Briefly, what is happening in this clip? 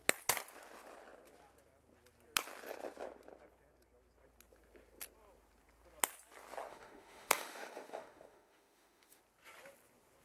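Shotgun shots at clay targets on a trap range.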